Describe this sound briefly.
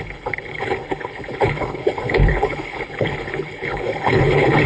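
River water rushing and splashing against the bow of a kayak running a rapid, in loud surges as waves break over the bow, with frequent sharp knocks of water slapping the hull.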